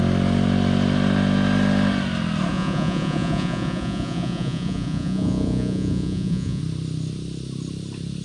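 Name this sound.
vehicle engine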